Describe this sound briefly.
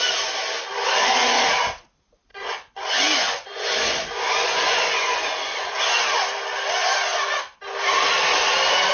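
Electric drive motors and gearboxes of a radio-controlled G.I. Joe Warthog toy tank, with its plastic tracks, running with a rasping grind.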